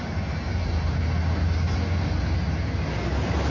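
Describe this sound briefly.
Tractor engine running steadily with a low hum while it drives a Vermeer VS 350 vertical feed mixer that is discharging feed.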